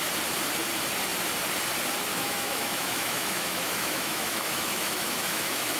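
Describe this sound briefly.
Steady rushing of flowing water, even and unbroken throughout.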